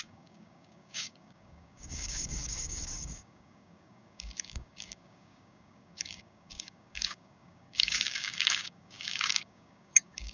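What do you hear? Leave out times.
Lipstick being dug out of its tube with a plastic spatula.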